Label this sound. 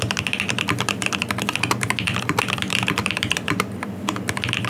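mechanical keyboard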